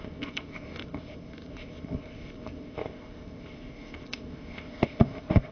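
Steady low hum inside a car's cabin, with scattered small clicks and a quick cluster of sharp knocks near the end as things are handled in the seats.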